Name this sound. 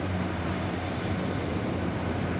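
diesel train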